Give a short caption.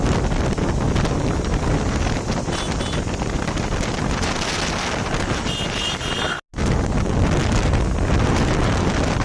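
Heavy wind buffeting the microphone at riding speed, over the steady running of several motorcycle engines.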